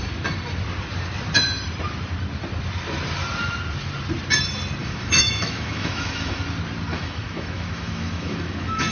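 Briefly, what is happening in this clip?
Norfolk Southern freight train of covered hopper cars rolling past: a steady low rumble of steel wheels on rail, broken by repeated sharp clanks as the wheels cross rail joints and a few brief high wheel squeals.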